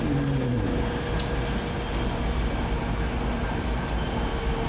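Steady low running rumble inside a Kyushu Shinkansen car moving at speed, with a faint steady hum.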